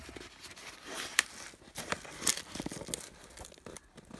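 A cardboard box being handled and pulled at: rustling and scraping of cardboard and packing paper, with a few sharp clicks.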